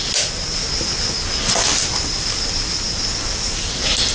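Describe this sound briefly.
Crickets trilling steadily and high in the background, with a handful of sharp clicks. The first click comes just as an old wall switch by a door is pressed.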